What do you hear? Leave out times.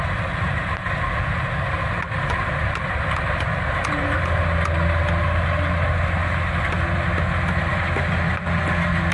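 Kubota combine rice harvester running steadily as it cuts ripe rice: a continuous engine and machinery drone with a strong low hum.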